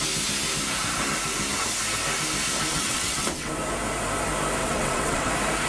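Torchmate CNC plasma cutter's torch giving a steady, loud hiss, dropping a little in level about three seconds in.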